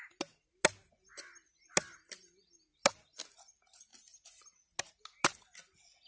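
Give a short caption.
A machete chopping into the husk and soft shell of a green tender coconut to open it.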